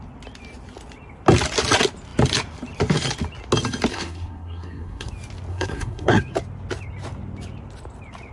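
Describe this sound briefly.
Plastic hand scoop digging into loose potting mix in a plastic tub and knocking against the rim of a plastic nursery pot as soil is tipped in: a string of irregular sharp knocks and scrapes, over a steady low hum.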